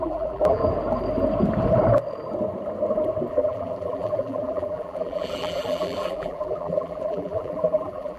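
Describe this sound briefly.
Underwater ambience heard through an action camera's waterproof housing: a steady hum.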